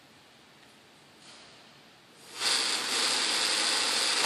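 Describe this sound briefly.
An FRC robot's frisbee shooter.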